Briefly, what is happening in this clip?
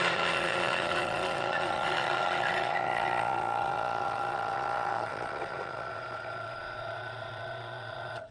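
Electric single-dose burr coffee grinder grinding a 20 g dose of espresso beans. The motor hums steadily under a crunching grind that is densest early on and thins as the beans run through.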